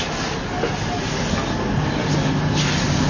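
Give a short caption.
Running noise inside a Class 319 electric multiple unit's carriage, a steady rumble with knocks and rattles.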